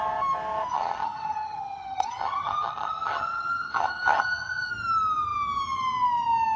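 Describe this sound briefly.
Ambulance sirens wailing as the ambulances pass.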